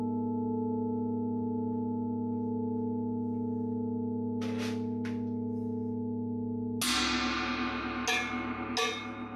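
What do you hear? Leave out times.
Gong playing: a steady ringing hum.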